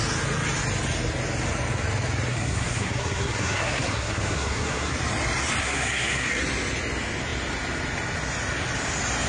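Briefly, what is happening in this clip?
Road traffic: a steady low engine rumble of passing cars and motorbikes.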